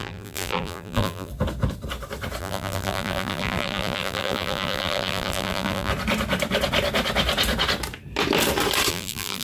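Clear plastic transfer tape crinkling and crackling as it is slowly peeled back off vinyl decals on a wood board, with scratchy rubbing of the sheet against the board. It is busiest in the middle, with a few louder crackles near the end.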